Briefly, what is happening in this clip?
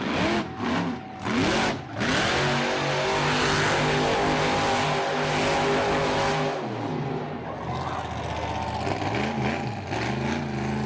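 Monster truck engine revving up and down over and over during its freestyle run.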